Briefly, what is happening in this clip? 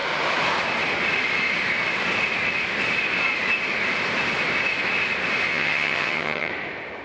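A Shinkansen 300 series bullet train passing at high speed.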